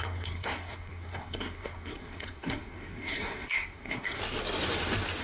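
Close-miked chewing with wet mouth clicks and smacks and a few sharper crunchy bites, unevenly spaced.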